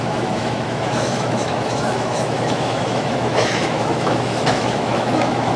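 Stage curtain being drawn open, a steady rolling noise from its carriers running along the overhead track, over a low murmur from the audience.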